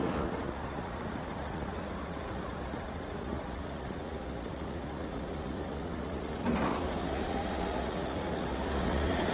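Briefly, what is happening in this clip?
Munich trams running through a street junction, steel wheels rumbling over the rails with clicks and thin high-pitched wheel squeals as one tram passes.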